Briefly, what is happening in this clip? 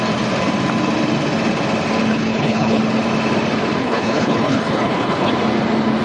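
Twin WAG-9HC electric locomotives passing close by.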